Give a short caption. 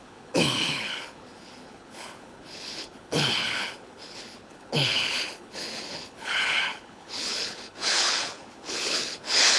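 A man breathing hard through the strain of a set of cable biceps curls: three forceful exhales with short falling grunts.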